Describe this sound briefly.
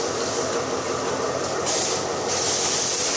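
Steady hiss of water spraying over a diesel locomotive being washed down, over a steady mechanical hum.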